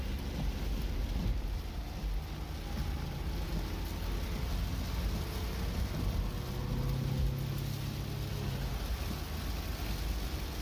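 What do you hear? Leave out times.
Heavy rain drumming on a vehicle's roof and windshield from inside the cab while driving through a thunderstorm, over a constant low rumble.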